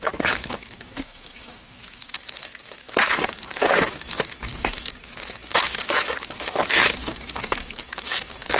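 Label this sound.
card pack wrapper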